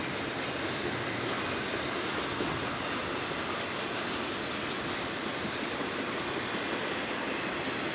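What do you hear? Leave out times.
Double-stack intermodal freight train's container well cars rolling past: a steady rumble and clatter of steel wheels on rail.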